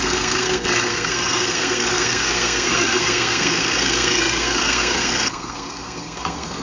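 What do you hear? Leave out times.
Angle grinder with a wood-carving disc running and cutting into a walnut slab, a steady whine. After a short quieter gap, a drill press bores into the walnut with a Forstner bit, its motor steady and the cutting louder at times.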